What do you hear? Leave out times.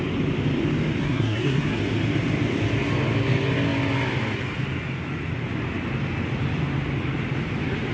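Road traffic on a busy city street.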